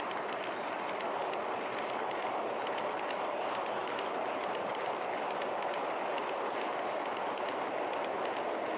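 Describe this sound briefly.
H0-scale model freight wagons rolling along the track.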